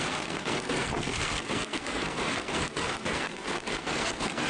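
Aerial fireworks bursting overhead: a dense, continuous crackle of many small sharp pops from glittering crackling stars, over a low rumble of bangs.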